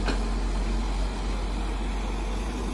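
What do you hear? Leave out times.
JCB tracked excavator's diesel engine running steadily under digging work.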